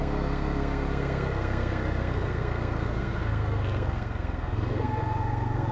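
CFMoto CForce 450 ATV's single-cylinder engine running under way, its note shifting up and down with the throttle. A brief high tone slides down near the end.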